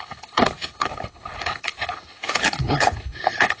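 A stiff clear plastic blister tray clicking and crackling in a few short, sharp snaps as hands tug at a folding knife held tight in it.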